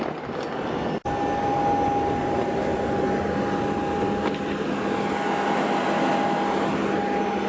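Steady whine and rush of a Ryanair Boeing 737's tail-mounted auxiliary power unit running on the apron. Two steady tones hold over the noise, with a momentary break about half a second in.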